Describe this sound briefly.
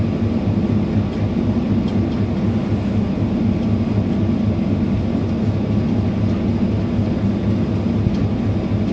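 Steady low mechanical hum of a running machine.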